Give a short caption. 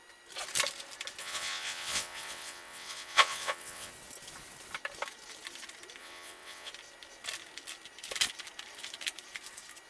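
Thin clear plastic film crinkling and rustling as it is handled and wrapped around a foam seat pad. The crackles are irregular.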